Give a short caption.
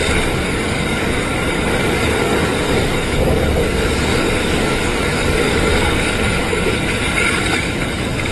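Small waves washing in over a flat coral-rock shoreline.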